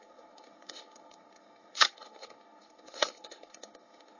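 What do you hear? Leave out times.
Hands handling trading cards and opening a foil card pack: light rustling and small clicks.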